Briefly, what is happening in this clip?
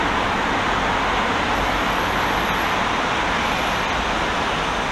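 Steady hum of city road traffic.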